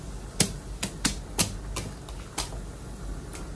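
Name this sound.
cooking pot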